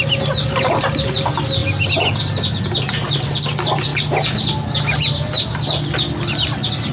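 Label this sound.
duckling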